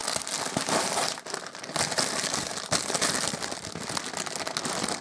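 Tissue paper crinkling and rustling continuously as hands untie a ribbon and pull the wrapping open to unwrap a gift.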